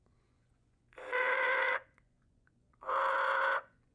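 Turkey diaphragm mouth call blown through its latex reed: two steady, held notes of just under a second each, the first about a second in and the second about three seconds in. This is the basic beginner's sound, made by lightly touching the tongue to the latex and blowing from the diaphragm.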